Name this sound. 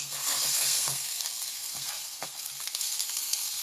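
frying pan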